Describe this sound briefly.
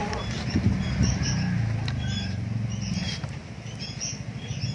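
Young caged mantenan birds giving short, high begging chirps again and again.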